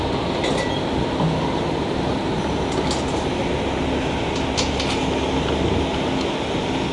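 Steady machinery hum and hiss, with a few light metal clinks as the can seamer's metal tooling plate is handled and fitted.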